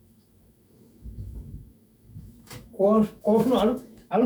Speech > Solo speech
Classical Fatherhood Orthodox
This is how a father scolds his son
Peace, Scary